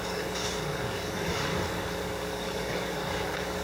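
Room tone of a large hall: a steady low hum and rumble, with faint scattered rustling.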